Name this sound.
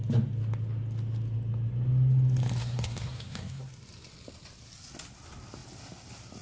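truck engine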